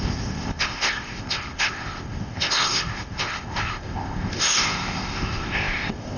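Milking machine in a milking parlour: the vacuum system hums steadily while short bursts of air hiss into the teat cups as the clusters are handled and attached. A few clicks come with them, and the loudest hiss is about four and a half seconds in.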